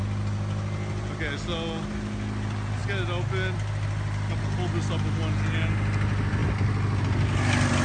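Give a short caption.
A 1984 Dodge Daytona Turbo Z's turbocharged 2.2-litre four-cylinder engine idling steadily.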